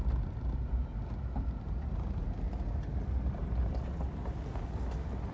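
A vehicle driving, heard from inside the cab: a steady low rumble of engine and road noise, with faint scattered clicks over it.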